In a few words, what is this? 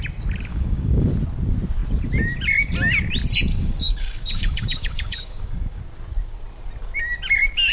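bird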